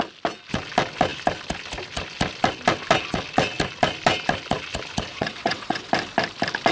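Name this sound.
chopping, frying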